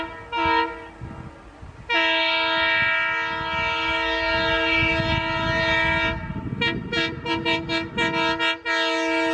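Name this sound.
diesel train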